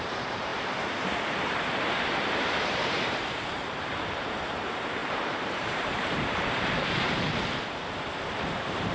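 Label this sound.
ocean waves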